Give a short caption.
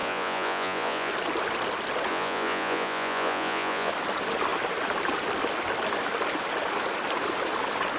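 Steady, even rush of river water flowing over a stony bed.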